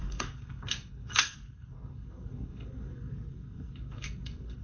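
Elite Force Glock 18c gas blowback airsoft pistol being handled and checked that it won't jam: a few small sharp clicks and one loud sharp snap about one and a half seconds in.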